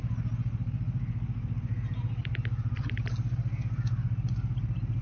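A steady low engine drone with a fast, even pulse, with a few short high chirps near the middle.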